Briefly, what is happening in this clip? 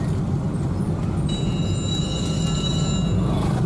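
Steady low rumble of a moving car's engine and tyres as heard from inside the cabin.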